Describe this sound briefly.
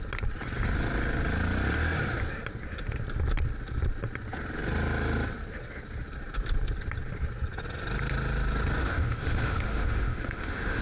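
Yamaha ATV engine running at low speed, the revs rising and falling, as the machine pushes through dense brush.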